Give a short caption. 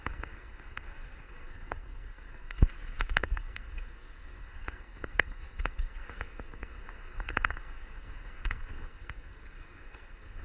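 Road bike being ridden on a tarmac road, with rattles and knocks from road bumps and wind rumble on the microphone.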